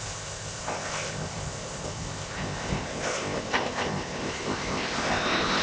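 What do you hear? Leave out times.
A Mooka Railway diesel railcar pulling out of the station and passing close by.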